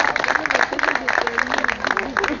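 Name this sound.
applause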